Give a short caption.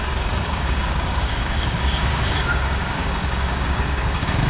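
Steady engine and road rumble of a vehicle moving through city traffic, with short horn toots sounding a few times.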